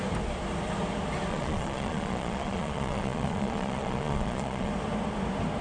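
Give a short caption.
Cabin noise of a Boeing 737 taxiing.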